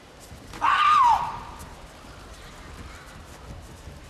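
A taekwondo fighter's kihap: one loud, sharp yell about a second in, lasting about half a second, its pitch rising briefly and then falling away.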